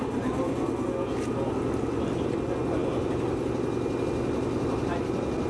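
Indistinct chatter of a crowd on a station platform, over a steady low hum from a parked electric train.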